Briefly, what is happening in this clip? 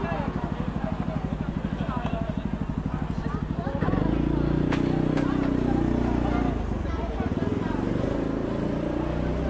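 Big scooter engine idling with a fast, even pulse.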